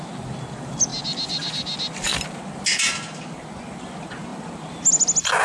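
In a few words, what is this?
red squirrel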